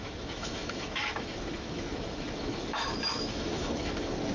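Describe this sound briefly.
Coal-fired steam boiler at work.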